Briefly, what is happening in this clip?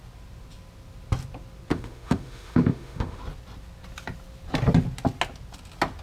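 Hollow plastic knocks and rubbing as the Honda Civic's plastic intake resonator box is worked back into place in the engine bay.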